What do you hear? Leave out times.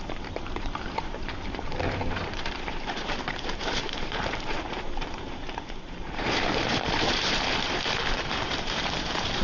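Wild boar and piglets moving and feeding on grain spread over gravel: scattered crunching, crackling and patter of hooves.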